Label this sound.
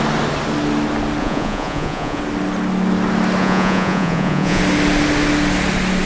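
ocean surf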